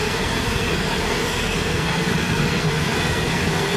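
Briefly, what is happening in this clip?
Long freight train of steel coal hopper wagons rolling past: a steady rumble and rattle of wagon wheels on the rails.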